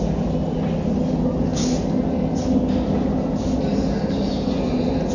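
Steady low hum of a large store interior, with walking footsteps about once a second.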